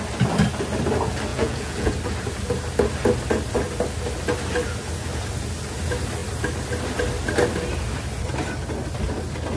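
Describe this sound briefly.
Busy fast-food kitchen: a steady hiss with deep fryers bubbling, and many short clatters and knocks of utensils and baskets.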